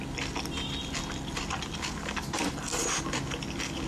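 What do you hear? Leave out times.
A person eating wide noodles, picked up very close: wet chewing and smacking with scattered sharp mouth clicks, and a few short slurps as noodles are sucked in.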